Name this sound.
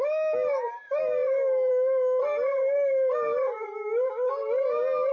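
dog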